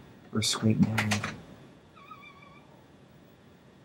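A woman's voice says a couple of words with a few sharp clicks at their end, then a faint, short, wavering high-pitched squeak sounds about two seconds in.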